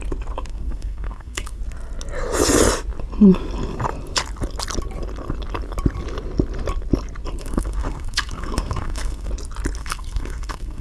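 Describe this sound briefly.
Close-miked mouth sounds of a person chewing roasted chicken and fettuccine Alfredo.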